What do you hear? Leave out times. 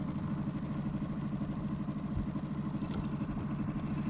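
Boat outboard motor running steadily at low speed.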